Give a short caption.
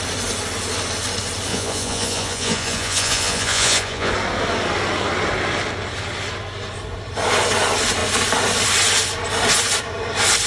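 Oxy-fuel cutting torch hissing loudly as it cuts through steel oil-field pipe.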